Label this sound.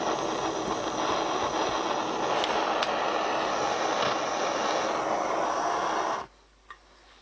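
gas torch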